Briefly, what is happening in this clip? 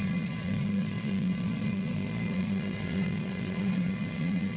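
Jet airliner engines at takeoff power, heard from inside the passenger cabin during takeoff and the first climb: a loud, steady roar with a steady low hum running through it.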